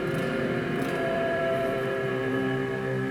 Zagreb, Hrvatska - Ispod mosta
Glazbenici Jurica Pačelat, Ivan Šaravanja i Vedran Živković sviraju uz lokalni soundscape parka Maksimir. Ideja je da tretiraju soundscape kao još jednog glazbenika i sviraju uz njega, ne imitirajući ga. Snimka je uploadana kao primjer za tekst diplomskog rada za studij Novih Medija na Akademiji likovnih umjetnosti sveučilišta u Zagrebu.Tin Dožić